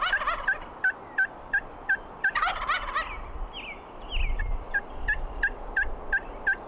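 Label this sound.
turkey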